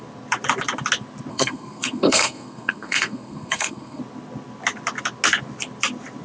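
Typing on a computer keyboard: irregular keystrokes with short pauses between them, one heavier key press about two seconds in.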